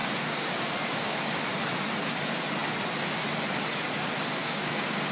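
Steady, even rushing hiss of water circulating in a fish tank.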